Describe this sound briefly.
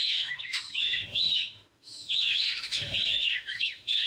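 Male budgerigars chattering and warbling without a break, a busy stream of fine chirps and scratchy notes.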